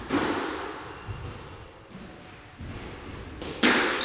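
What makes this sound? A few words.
squash ball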